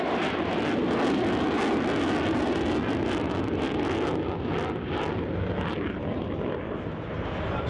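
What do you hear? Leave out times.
Jet noise from a USAF F-16 Fighting Falcon in display flight.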